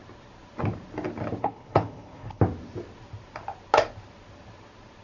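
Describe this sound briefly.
Rigid UV-cured resin segments of a 3D-printed transformable torus clacking and snapping against each other as the helical tube is twisted and closed into a ring by hand.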